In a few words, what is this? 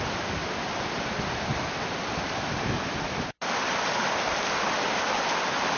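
stream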